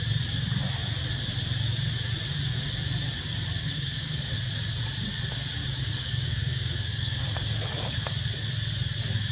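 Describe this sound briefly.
Steady chorus of insects shrilling in the forest, several high buzzing tones held without a break, over a low steady hum.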